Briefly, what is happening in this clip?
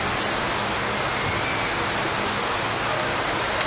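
Steady background din of a car assembly hall.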